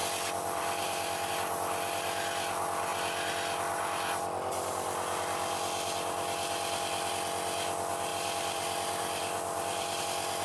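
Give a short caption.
Small airbrush compressor running with a steady hum.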